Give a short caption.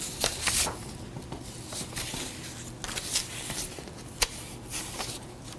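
Pen scratching on paper in bursts as someone writes out figures by hand, with paper rustling and a few sharp ticks, over a low steady hum.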